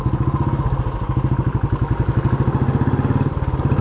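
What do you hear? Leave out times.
Motorcycle engine running under way with a fast, even exhaust beat.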